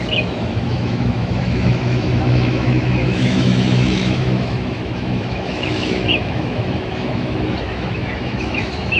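Steady low engine hum with a constant pitch under outdoor noise, with a few short bird chirps over it, about three times.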